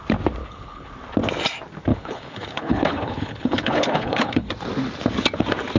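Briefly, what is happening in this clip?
Scattered knocks, clicks and rustling of camp gear being handled on a Jeep's roof rack: footsteps on the rack and a folding ladder being collapsed.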